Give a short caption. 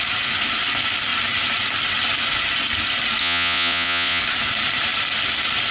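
Pork belly and kimchi sizzling as they stir-fry in an enamelled pot.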